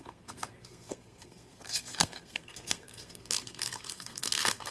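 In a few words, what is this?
card pack wrapper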